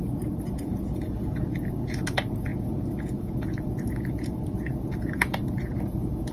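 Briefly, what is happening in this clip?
A cat eating dry kibble from a bowl.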